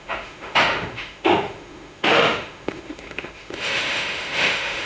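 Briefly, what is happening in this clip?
Masking tape being handled on a plastic trim piece: a few short rips.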